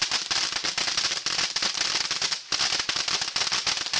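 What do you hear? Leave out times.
Consumer ground fountain firework burning: a continuous hiss of spraying sparks, thick with dense crackling pops.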